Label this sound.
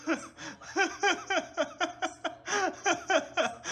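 laughter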